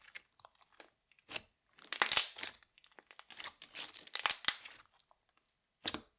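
Thick clear slime being stretched, folded and pressed flat by hand, giving runs of quick sticky clicks and pops. There are two louder bursts, about two and four and a half seconds in, then two short single clicks near the end.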